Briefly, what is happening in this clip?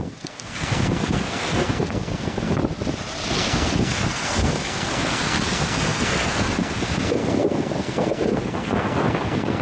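Waves breaking on a sandy beach, with heavy wind buffeting the microphone. The noise is loud and steady, with brief breaks in it a few times.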